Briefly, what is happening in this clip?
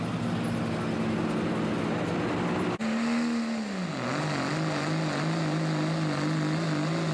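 Diesel 4WD pickup engines under full load pulling a weight-transfer sled.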